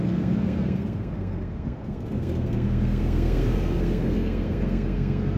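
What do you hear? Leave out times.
Engine and road noise heard inside a PAZ-320402 city bus as it drives along.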